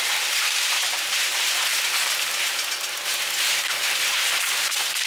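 Steady hiss with scattered clicks and crackles: surface noise of a worn film soundtrack.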